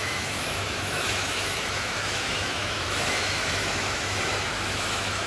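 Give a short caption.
Brushless electric 1/10-scale RC touring cars racing: high-pitched motor whines rise and fall again and again as the cars accelerate and pass, over tyre noise and a steady low hum.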